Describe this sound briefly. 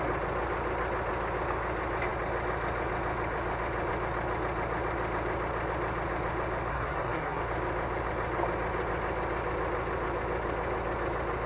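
Scania truck's diesel engine running steadily at idle while its truck-mounted knuckle-boom crane is worked.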